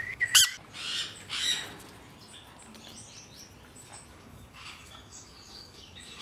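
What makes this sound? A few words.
parrot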